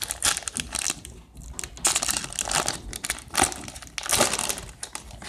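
Foil wrapper of a trading card pack crinkling in irregular bursts as gloved hands tear it open and pull it off the cards.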